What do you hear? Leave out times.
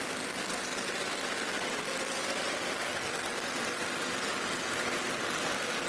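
Small combustion model engine of a radio-controlled pulling tractor running steadily.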